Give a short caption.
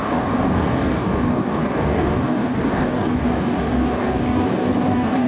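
A Class 66 diesel locomotive, with its EMD two-stroke engine running, hauls a freight train through the station, and the wagons clatter over the rail joints. A high, wavering whine is heard for much of the passage.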